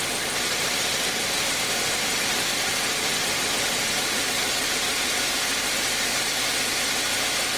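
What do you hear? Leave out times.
2021 Subaru Crosstrek's 2.5-litre FB25D flat-four boxer engine idling steadily at its normal warm idle speed, the cold fast idle already over, heard with the hood open.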